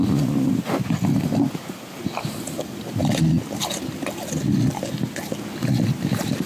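English bulldog chewing and crunching a crisp Ritz cracker, faint and irregular, with scattered sharp crunches between bouts of chewing.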